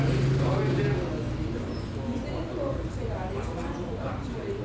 Cra., Sabaneta, Antioquia, Colombia - Café Zendaya Studio
Café Zendaya Studio en la parte de afuera, en un día nublado.
Sonido tónico: Conversaciones, pájaros.
Señal sonora: Batidoras, licuadoras, tazas.
Se grabó con una zoom H6, con micrófono XY.
Tatiana Flórez Ríos - Tatiana Martínez Ospino - Vanessa Zapata Zapata
Valle de Aburrá, Antioquia, Colombia, 5 October 2021